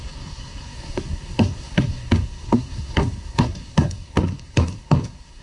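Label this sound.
hammer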